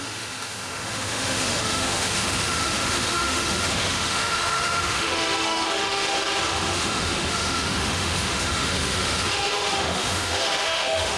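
Freight cars rumbling and clacking past on the rails, while a multi-chime diesel locomotive horn sounds two blasts, about four seconds apart, the first near the middle and the second near the end.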